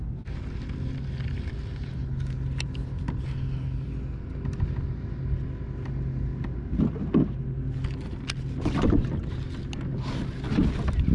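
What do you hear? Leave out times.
A steady low hum on a fishing kayak.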